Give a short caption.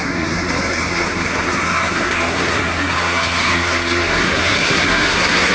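Loader engine running steadily with a low, even hum.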